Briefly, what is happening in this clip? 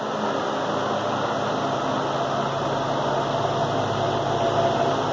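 Loren Sid Turbo 60 wall fan (60 cm, 200 W copper motor) running on medium speed.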